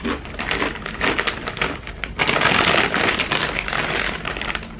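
Chewing crunchy Pom-Bär potato snacks and the foil snack bag crinkling: a dense run of crackles and crunches, loudest in the middle.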